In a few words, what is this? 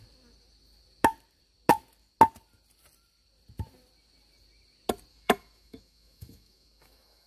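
hand saw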